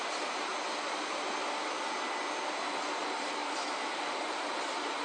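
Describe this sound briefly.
Textile finishing machinery running: a steady, loud mechanical noise with a few faint steady whines and occasional light clicks.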